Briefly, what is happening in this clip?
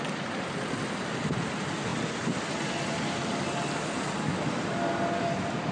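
Steady traffic noise of a city intersection: cars and motor scooters passing, with a few short knocks.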